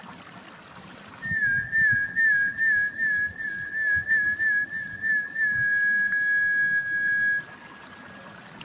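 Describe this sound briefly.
Snakehead-fish lure whistling.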